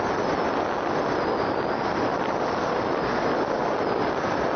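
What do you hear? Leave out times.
Onboard sound of an FPV Raptor 1600mm electric pusher plane in flight: a steady rush of propeller and airflow with a high motor whine that wavers up and down in pitch.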